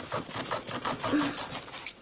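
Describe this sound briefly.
A knife cutting a pineapple: a faint, irregular run of crisp clicks and scrapes.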